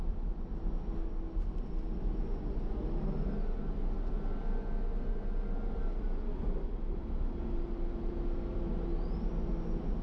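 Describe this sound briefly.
Gillig Advantage transit bus heard from inside the passenger cabin while under way: a constant low road and engine rumble.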